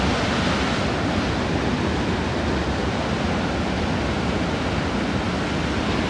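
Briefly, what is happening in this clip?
Ocean surf: a steady rush of waves, with a louder hissing surge each time a wave breaks, four or so times.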